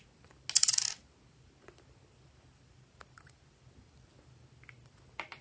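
Small plastic lip balm pots clicking and clattering as they are handled, with a dense half-second rattle about half a second in and a few lighter clicks around it.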